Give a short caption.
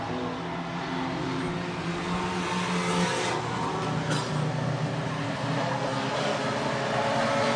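A field of enduro race cars running laps of an oval track, their engines rising and falling in pitch as they come through.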